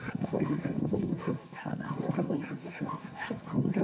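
A dog barking repeatedly, with people's voices alongside.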